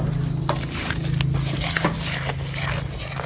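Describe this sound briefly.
Goat eating leafy awar-awar branches: crisp crackles and rustling of leaves being torn and chewed. A steady high insect drone runs underneath.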